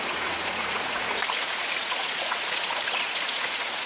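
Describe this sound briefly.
Water running in a small irrigation ditch between rice paddies.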